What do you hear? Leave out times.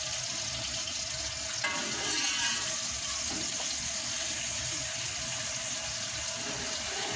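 A steady, loud rushing noise like running water, with a few faint clicks from the wooden pestle and spoon working in the mortar.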